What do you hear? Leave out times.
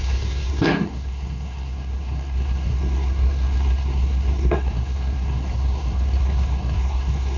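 Shell-on shrimp sizzling in hot oil in a wok, with a spatula scraping and knocking against the pan as they are stirred.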